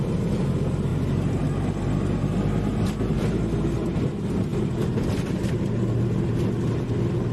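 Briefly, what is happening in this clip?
Auto-rickshaw engine running steadily as it drives, heard from inside the open cab.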